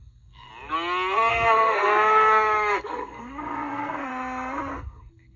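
Cattle mooing: one long, loud moo starting about half a second in and lasting some two and a half seconds, then a quieter, lower call that ends about five seconds in.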